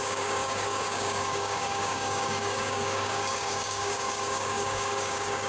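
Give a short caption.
Electric mixer's motor running steadily as it whips a meringue, with a wire balloon whisk stirring and scraping in a metal bowl.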